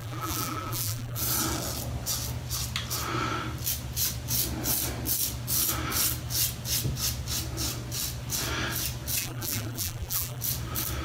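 Above The Tie M1 safety razor scraping through lather and stubble on the cheek. It is a faint run of short, quick strokes, several a second, coming thicker from about a third of the way in.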